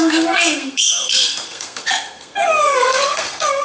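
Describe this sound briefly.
Baby macaques giving a string of high whimpering calls, most of them sliding down in pitch, about half a dozen in a row: hungry infants begging for milk.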